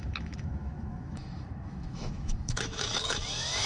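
Original starter motor from a Mercedes OM617 diesel, bench-tested off the car. A few light metal clicks, then sharp clicks and crackles as a screwdriver bridges its terminals, then the motor spins up with a rising whine near the end. This starter is faulty: its pinion is slow to retract.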